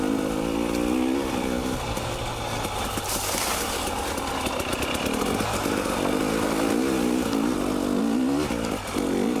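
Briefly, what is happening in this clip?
Two-stroke dirt bike engine of a 2020 KTM 300 XC being ridden, its pitch rising and falling again and again with the throttle.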